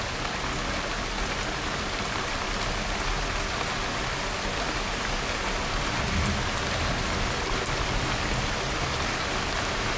Recorded from an attic room in a terraced house using LOM microphones